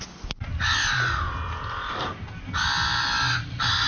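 A crow cawing: three long, drawn-out harsh calls, the first about a second in and the others close together after it.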